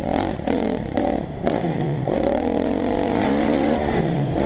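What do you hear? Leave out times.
Motocross bike engine at full race effort, heard from the rider's helmet camera, revving up and dropping back over and over as he accelerates, shifts and brakes for turns and jumps.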